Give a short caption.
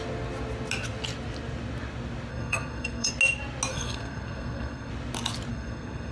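A metal utensil clinking against a ceramic bowl and the rim of a glass jar as pickled mango strips are moved from bowl to jar: about ten scattered light clinks.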